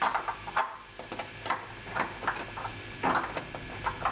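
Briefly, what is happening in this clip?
Irregular sharp metallic clinks and clicks as a spanner works the lock nut on a beer tap shank through a fridge door, tightening it down.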